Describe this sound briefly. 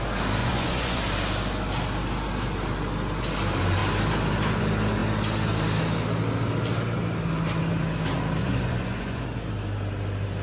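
LS Plus 80 tractor's diesel engine running steadily at a constant speed while the front loader works a heap of crushed stone.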